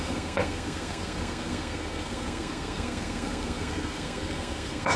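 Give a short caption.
Wooden rolling pin knocking against a wooden pastry board while pastry is rolled out, over a steady low hum.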